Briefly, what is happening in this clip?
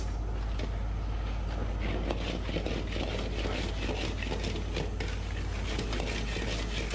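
Gas wok burners running with a steady low roar while a steel ladle scrapes and clanks in a wok of stir-frying lobster, the food sizzling.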